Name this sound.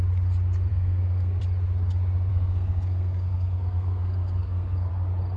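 locomotive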